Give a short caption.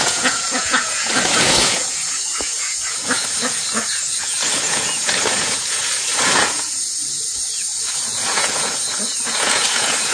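Dry palm-leaf thatch rustling and crackling as bundles of it are handled and dragged over the ground. A few sharp knocks of wood or bamboo fall among the rustling.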